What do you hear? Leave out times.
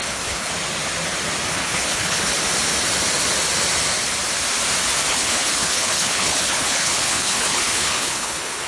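Steady rush of water from a waterfall, an even hiss with no breaks.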